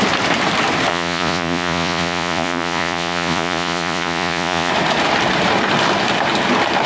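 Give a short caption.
Small hail falling steadily on a wooden deck and plastic play equipment: a dense, even rattle of countless tiny impacts.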